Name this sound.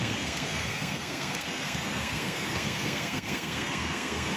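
wind noise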